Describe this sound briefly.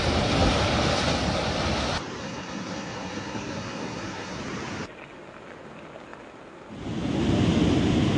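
Rushing floodwater from a swollen muddy river, a steady rush of noise.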